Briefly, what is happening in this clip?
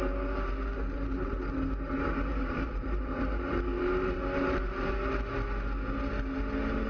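Mitsubishi Lancer Evolution X race car's turbocharged 2.0-litre four-cylinder engine under hard acceleration on track, heard from inside the cabin. Its pitch climbs and drops again and again as it pulls through the gears and shifts.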